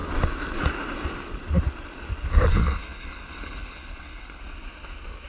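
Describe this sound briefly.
Wind rushing over an action camera's microphone as a skier descends.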